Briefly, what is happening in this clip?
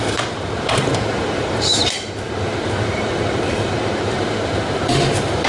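An aluminium pressure cooker being opened.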